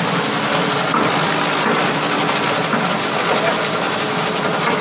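Diesel engine running steadily at idle, with several sharp knocks and clanks over it, the loudest few near the end.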